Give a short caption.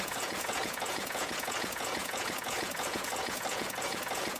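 Ruston & Hornsby 1XHR single-cylinder diesel stationary engine running steadily with a rapid, even beat, its flywheel turning and driving a flat belt.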